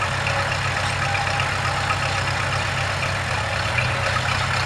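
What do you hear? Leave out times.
Kubota L345 tractor's V1501 four-cylinder diesel engine running at a steady, even speed as the tractor drives slowly.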